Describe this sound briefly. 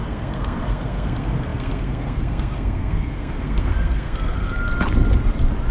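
Street ambience: a steady low rumble, like distant traffic.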